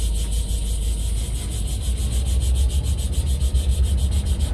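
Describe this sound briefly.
N class diesel locomotive heard from the cab as the train pulls away: the engine runs with a fast, even pulsing, and a deep rumble builds and grows louder as the train gathers speed.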